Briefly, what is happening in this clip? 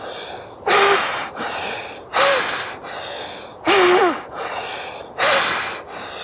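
Forceful breaths through one nostril at a time in anulom vilom bhastrika pranayama, the alternate-nostril bellows breath. Strong and weaker breaths alternate.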